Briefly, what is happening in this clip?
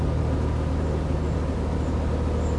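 Narrowboat's diesel engine running steadily under way: a low, even hum.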